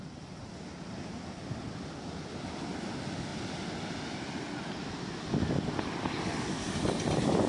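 Wind buffeting the microphone over rushing sea water, growing steadily louder, with heavier buffeting from about five and a half seconds in.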